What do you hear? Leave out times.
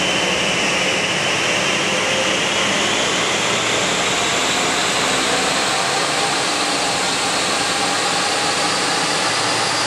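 Smart ForTwo (451) running under load on a rolling-road dynamometer.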